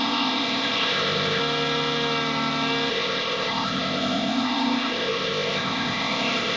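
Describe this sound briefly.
Diamond wire saw cutting through a concrete slab: a loud, steady machine whine made of several tones whose pitch wavers slightly as the wire runs through the cut.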